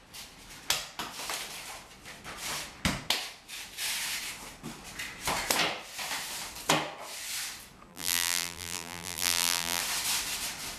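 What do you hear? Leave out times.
Claw hammer striking through a piece of cardboard laid on a porcelain tile floor: sharp, irregular knocks mixed with rubbing and scraping on the tile.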